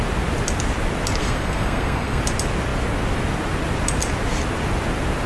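Computer mouse clicks, light and sharp, several coming in quick pairs, scattered over a few seconds, over a steady low room hum.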